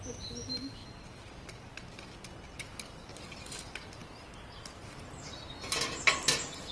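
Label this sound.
cookware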